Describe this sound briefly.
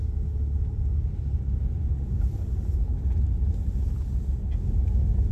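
A car driving along a road, heard from inside the cabin as a steady low rumble of engine and tyres.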